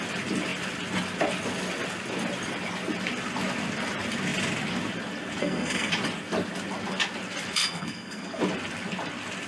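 Water sloshing and gushing against a boat's hull, over a steady low hum from the boat's motor. Scattered knocks, the sharpest about eight seconds in.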